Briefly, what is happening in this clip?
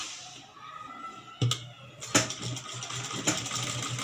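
Domestic sewing machine stitching. A few sharp clicks come first.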